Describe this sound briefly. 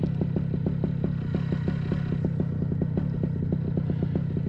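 Vittorazi Atom 80 single-cylinder two-stroke paramotor engine running steadily at constant throttle.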